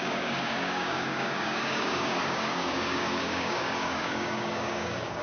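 A pack of stock cars racing past at speed, many engines running hard with overlapping engine notes. It swells a little around the middle as the field goes by.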